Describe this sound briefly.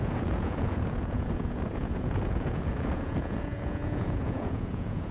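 BMW S1000RR inline-four engine at track speed, largely buried under heavy wind noise on the microphone.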